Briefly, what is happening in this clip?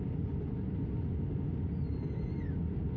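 Steady cabin noise inside an Airbus A319 on descent: an even, deep roar of airflow and its IAE V2500 engines, with a faint steady hum above it.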